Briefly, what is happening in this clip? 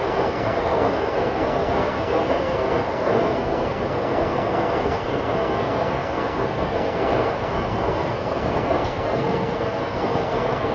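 Commuter electric train running at speed, heard from inside the driver's cab: steady rumble of wheels on rail.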